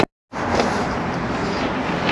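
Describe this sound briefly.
Light knocks and clicks of handling, scattered over a steady background hiss.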